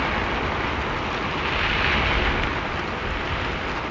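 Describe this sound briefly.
Rain on a rooftop ambience track.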